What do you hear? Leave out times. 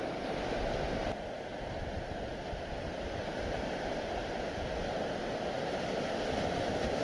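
Sea surf breaking and washing up a sandy beach.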